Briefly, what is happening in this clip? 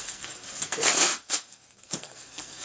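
Bubble wrap and styrofoam packing peanuts rustling and crinkling in irregular bursts as a packed item is worked out of a box.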